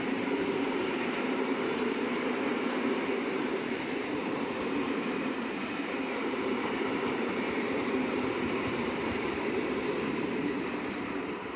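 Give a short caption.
Freight train of open-top gondola wagons rolling past on the rails, a steady loud rumble of wheels and wagon bodies.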